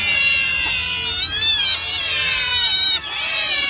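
A large group of cats meowing all at once, many high calls overlapping each other, with a brief lull about three seconds in.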